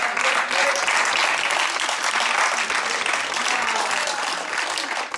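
Studio audience and contestants applauding: many hands clapping in a dense, steady patter.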